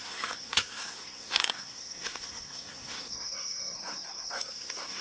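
A steady, high-pitched drone of summer insects, with the walker's footsteps crunching through dry grass and twigs and a few sharp clicks, the loudest a quick double crack under one and a half seconds in.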